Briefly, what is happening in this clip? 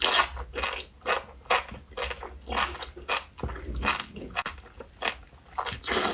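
Close-miked slurping and chewing of enoki mushrooms in spicy red chili broth, eaten in mouthfuls from chopsticks.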